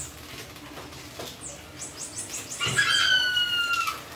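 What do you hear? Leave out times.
Caged rats squeaking.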